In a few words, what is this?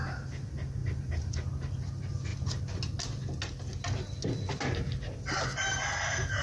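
animal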